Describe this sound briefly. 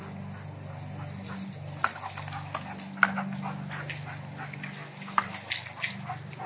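A dog making short, scattered sounds as it snaps at the spray from a garden hose, with a steady low hum underneath.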